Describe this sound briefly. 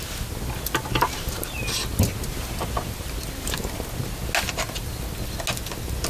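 Wood campfire crackling quietly, with a few sharp isolated pops.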